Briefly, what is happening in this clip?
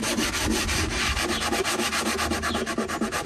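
Hand sanding of a 15-inch viola's bare wooden body: rapid, even back-and-forth rubbing strokes of sandpaper on wood.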